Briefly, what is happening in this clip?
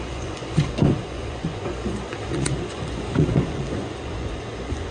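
Scattered knocks and clunks as a Minn Kota Ultrex trolling motor and its mount are shifted and turned around on a workbench.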